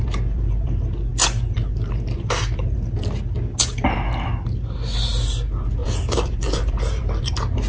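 Close-up chewing of a mouthful of rice and vinegar-stewed salmon head (paksiw na ulo ng salmon), with soft wet mouth sounds and a few sharp clicks, the loudest about three and a half seconds in.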